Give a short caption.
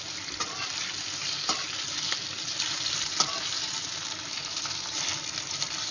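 Sliced tomatoes, chopped onion and green chillies sizzling in hot oil in a metal kadhai, stirred with a metal spatula that scrapes and clicks against the pan now and then.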